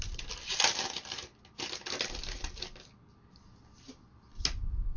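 Foil wrapper of a Magic: The Gathering Battlebond booster pack crinkling and tearing as it is ripped open, for about the first three seconds. Then it goes quieter, with a sharp tap near the end as the cards are handled.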